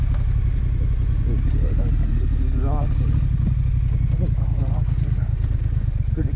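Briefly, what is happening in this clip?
A 2019 Triumph Scrambler's parallel-twin engine running under way on a dirt and rock track.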